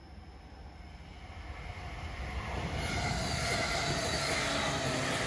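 E231-1000 series electric multiple unit, two sets coupled, approaching and passing at reduced speed. Its wheels running on Speno-ground rails give a resonant rail-grinding tone over the running noise. The noise builds for about three seconds and then holds loud and steady.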